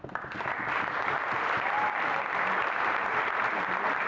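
Audience applauding: the clapping swells within the first second and then holds steady.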